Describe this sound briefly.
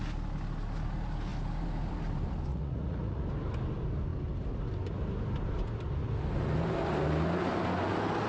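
Engine of a 4x4 off-road SUV working under load as it climbs a rough forest trail.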